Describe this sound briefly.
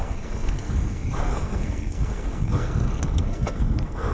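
Mountain bike riding fast down a dirt singletrack: wind buffeting the camera's microphone with a steady low rumble, tyre noise on the dirt, and the bike clicking and rattling over bumps.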